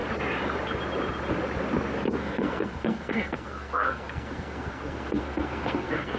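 Footsteps on wooden bridge planks as a man staggers across: a quick run of knocks about two seconds in and two more later, over a steady hiss of outdoor wind.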